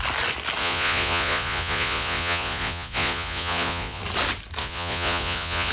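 Clear plastic packaging crinkling and rustling as it is handled and opened, with small bags of diamond-painting drills inside. A low thump comes right at the start.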